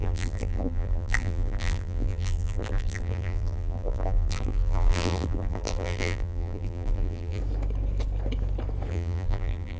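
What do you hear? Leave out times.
Mouth sounds of eating by hand: chewing and biting with occasional crunches and many short sharp clicks, over a steady low hum.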